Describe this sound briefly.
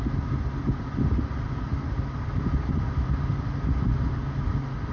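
Two Arctic P14 PWM 140 mm case fans running at full speed: a steady rush of air over an uneven low rumble, with a faint steady whine from the fans on top.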